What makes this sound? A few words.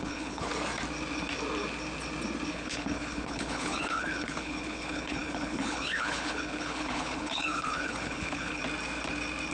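kitten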